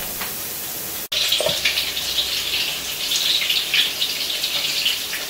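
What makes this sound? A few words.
pouring liquid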